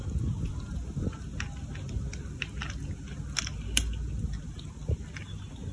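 Several cats chewing dry kibble: faint, irregular crunching clicks over a low rumble.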